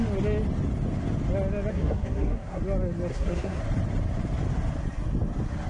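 Steady low rumble of a vehicle in motion, with a voice singing wavering, held notes over it on and off.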